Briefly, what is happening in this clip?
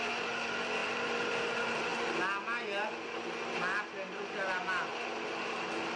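Electric countertop blender running steadily at full speed, blending guava with ice cubes, milk and water into juice, with a constant motor hum under the whir of the jar.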